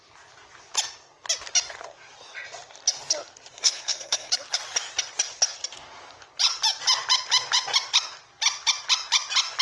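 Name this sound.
squeaky toy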